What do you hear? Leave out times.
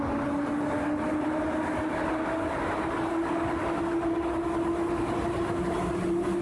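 EP07 electric locomotive pulling away with a passenger train: a steady rumble.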